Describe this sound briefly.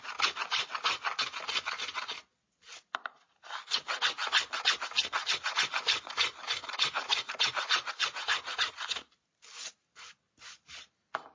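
Small boxwood luthier's plane cutting shavings from a wooden board in rapid back-and-forth strokes.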